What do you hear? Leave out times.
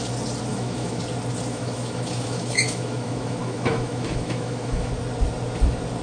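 Steady electrical hum of a running kitchen appliance, with a few light knocks and clinks of kitchenware scattered through it.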